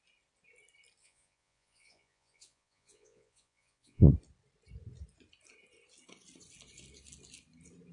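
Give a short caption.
Kitchen handling sounds.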